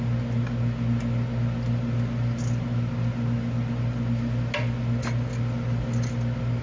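A steady low mechanical hum, with a few faint clicks and one sharper click about five seconds in, from bolts being threaded by hand into the pitch stop mount bracket.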